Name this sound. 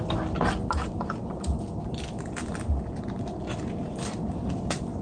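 pouring and stirring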